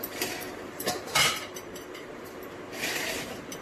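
Pieces of a dry-fruit and sugar patti being broken apart and handled in a stainless steel bowl, with a sharp clink against the steel about one and a half seconds in and a short rustle near the end.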